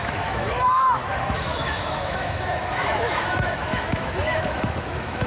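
A basketball bouncing a few times on a hardwood court as it is dribbled, over the steady hubbub of a crowded hall. A loud short shout about a second in is the loudest sound.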